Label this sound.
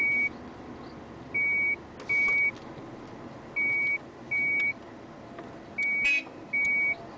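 backup alarm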